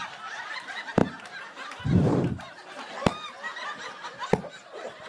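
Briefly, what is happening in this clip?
Comedy-club audience laughing and chuckling in a small room.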